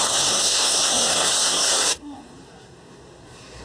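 Dry fish curry simmering in a kadhai, a steady sizzling hiss that cuts off abruptly about two seconds in, leaving quiet room tone.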